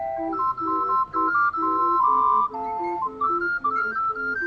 de Mayo, Centro histórico de Puebla, Puebla, Pue., Mexique - Puebla - Mexique
Puebla - Mexique
Ambiance sonore à l'entrée de la rue 5 de Mayo
Puebla, México, September 2019